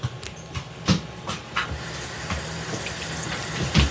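Scattered light knocks and rustles close to the microphone over a steady low hum.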